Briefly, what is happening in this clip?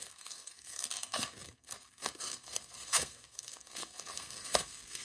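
Clear plastic shrink wrap being torn and peeled off a CD album.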